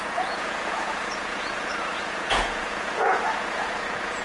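Outdoor background hiss with faint bird chirps, a sharp click about halfway through, and a single short dog bark in the distance just after it.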